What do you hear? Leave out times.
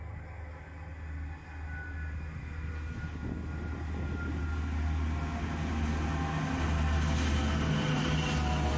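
A lone diesel locomotive running light through a station.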